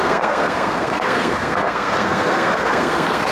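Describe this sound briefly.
Wind rushing over the microphone of a camera worn by a skater gliding down the ice, with skate blades scraping the ice beneath it as a steady noise.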